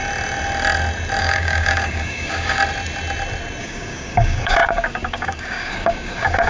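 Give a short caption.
Underwater sound close to a speargun: a steady faint hum.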